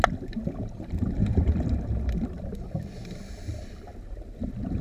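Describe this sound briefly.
Scuba regulator breathing heard underwater.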